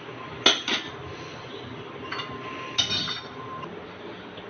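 Light clinks of kitchenware against a glass bowl: one short clink under a second in, and a sharper, louder cluster about three seconds in.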